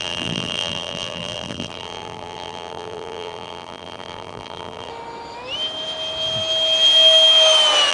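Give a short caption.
Detrum 70mm electric ducted fan of a foam RC jet whining in flight overhead.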